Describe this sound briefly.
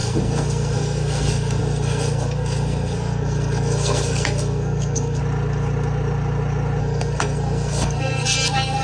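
Nylon sleeping bag and camping gear rustling and scraping as they are handled and laid out on a wooden bunk, with a few sharp clicks. A steady low hum runs underneath.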